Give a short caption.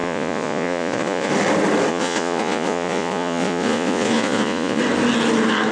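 Several supermodified race cars' V8 engines running together, their pitch rising and falling as the cars accelerate and lift around the oval.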